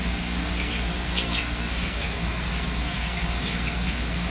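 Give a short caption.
Young chickens peeping, many short high chirps scattered throughout, over a steady low hum.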